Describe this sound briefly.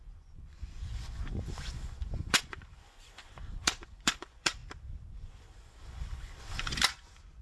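Umarex HDX.68 CO2 pump-action launcher firing metal balls: several sharp pops and cracks.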